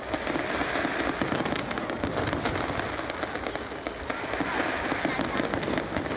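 Aerial fireworks display: shells bursting overhead in a steady run of crackles and pops, with no break.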